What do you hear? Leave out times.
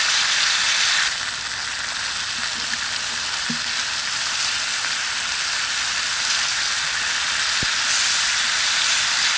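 Pork ribs sizzling on a hot rock over a fire.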